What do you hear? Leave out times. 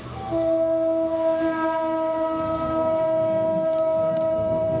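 Freight car wheels squealing against the rail as a cut of covered hopper cars rolls slowly through the yard.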